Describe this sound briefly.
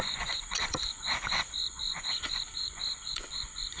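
Cam straps and bungees being fastened on a fishing paddleboard: scattered buckle clicks and scrapes.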